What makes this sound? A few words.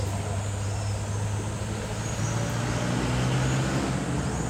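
engine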